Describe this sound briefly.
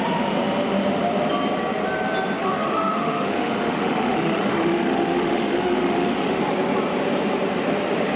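Electric train in an underground station, running with a steady rumble and the whine of its inverter motors. The whine falls in pitch early on, holds a few steady tones.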